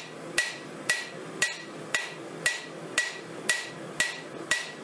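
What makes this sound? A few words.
hammer on anvil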